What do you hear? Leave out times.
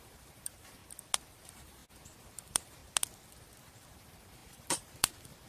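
Twig fire crackling in a small folding metal wood stove.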